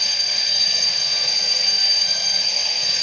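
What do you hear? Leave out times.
Fox-type ultralight helicopter's engine running on the ground with a steady high-pitched whine.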